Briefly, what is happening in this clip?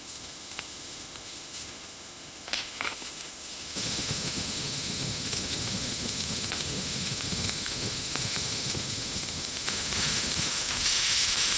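Food sizzling as it cooks over a wood fire, with scattered pops and crackles.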